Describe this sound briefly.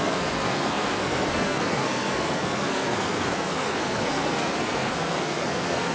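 Rain-swollen mountain stream rushing as white water through a narrow rock channel: a loud, steady rush with no let-up.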